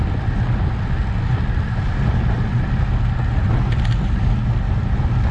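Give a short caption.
Steady wind buffeting on a bike-mounted camera's microphone while riding at about 32 km/h, with low road rumble and a few faint ticks.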